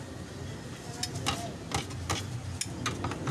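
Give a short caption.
Metal spatulas and tongs clattering and scraping on a large steel pan as shaved shawarma chicken is tossed and turned, a rapid irregular run of sharp clinks over a steady low hum.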